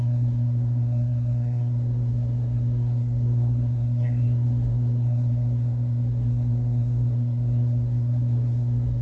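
A steady low-pitched hum: one unchanging low tone with faint overtones, held without a break.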